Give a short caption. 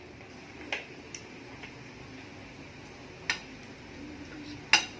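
Metal spoon and fork clinking and scraping against a ceramic dinner plate while eating. About ten sharp, irregular clinks.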